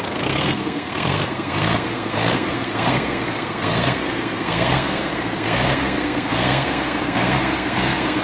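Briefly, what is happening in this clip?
Belarus MTZ tractor's diesel engine running at idle.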